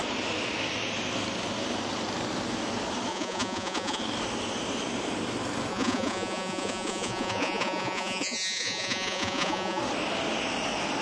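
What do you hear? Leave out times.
Several go-kart engines running and revving as the karts lap an indoor track.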